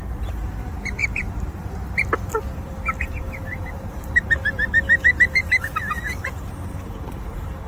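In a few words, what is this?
chicken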